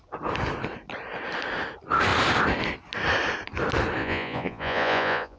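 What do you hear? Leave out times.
A man's heavy, strained breathing close to the microphone: a string of hard puffs and exhales from the effort of pulling a loaded motorcycle.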